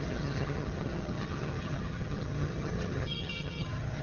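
Air-cooled 250 cc single-cylinder engine of a Motorhead X-Torque 250 dirt bike running under way, heard from the rider's seat, with a short vehicle horn blast about three quarters of the way in.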